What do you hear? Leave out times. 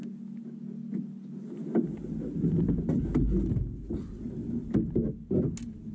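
Boat motor running steadily, a low even hum.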